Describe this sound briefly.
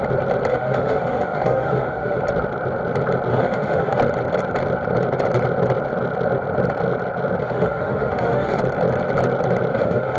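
Riding noise picked up by a camera on a mountain bike on a loose gravel track: tyres rolling over gravel mixed with wind, a steady rushing noise.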